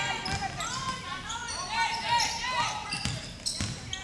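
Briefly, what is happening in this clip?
Basketball game sounds in a large gym.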